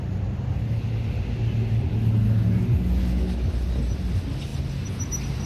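Low rumble of a car engine on the street, swelling about two to three seconds in.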